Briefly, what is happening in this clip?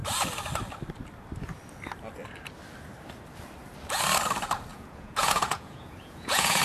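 Handheld power drill with a Phillips bit driving a screw into PVC pipe, run in a series of short bursts.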